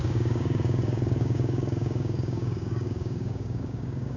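Motorcycle engines running close by, a steady low engine hum that is loudest in the first second or so and then eases off a little.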